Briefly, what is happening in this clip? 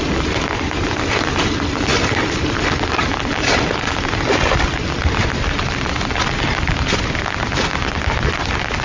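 Steady rain pattering, with a dense stream of small drip ticks, mixed with footsteps shuffling through wet fallen leaves.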